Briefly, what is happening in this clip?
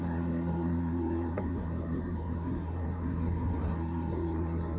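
RIDGID 6-gallon pancake air compressor's oil-free pump motor starting up on its first run and running steadily as it fills the tank, with a few sharp knocks from handling.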